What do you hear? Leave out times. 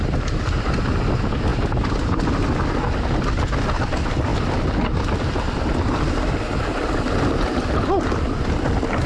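Wind rushing over the camera microphone as an e-mountain bike rides fast down a rough dirt trail, with steady tyre rumble and a few short knocks from the bike over bumps.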